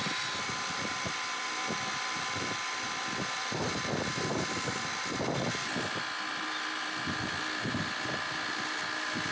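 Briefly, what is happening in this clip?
Small wood lathe running with a steady motor tone while a hand chisel cuts a spinning wooden spindle, giving irregular scraping strokes. The tone shifts slightly at a couple of points.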